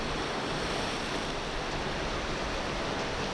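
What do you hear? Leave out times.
Steady rush of surf and breaking swells churning through an inlet.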